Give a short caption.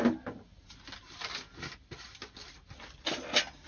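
Irregular knocks and clatter of kitchenware being handled: plastic containers, a pot and a metal teapot picked up and set down.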